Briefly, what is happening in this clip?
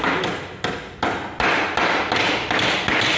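Hammers nailing together a wooden packing crate.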